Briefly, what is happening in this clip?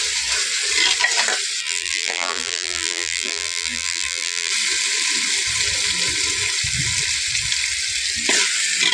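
Chopped vegetables sizzling as they fry in a clay cooking pot, stirred with a steel ladle that clicks and scrapes against the pot.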